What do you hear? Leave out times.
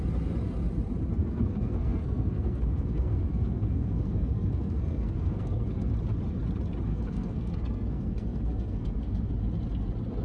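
Automatic tunnel car wash heard from inside the car's cabin.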